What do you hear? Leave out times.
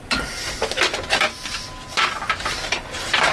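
Plastic ammo-box case being handled and opened: a string of separate clicks and knocks, about eight in all, as its latches are unclipped and the lid is lifted.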